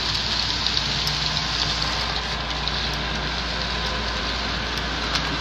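Model train running past on the layout track: a steady hiss and rattle of metal wheels rolling on the rails and the locomotives' motors running, over a low hum.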